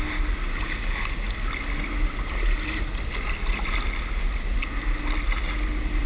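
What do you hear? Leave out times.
Kayak paddling on calm water, heard faintly and muffled through a GoPro's waterproof housing: scattered small paddle drips and splashes over a low steady rumble, with a faint hum that comes and goes.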